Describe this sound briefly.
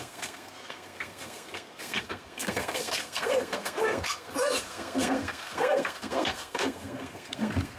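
Short hand drain snake being worked into a bathtub drain to clear a clog: irregular clicks, knocks and scraping of the metal cable against the drain and tub.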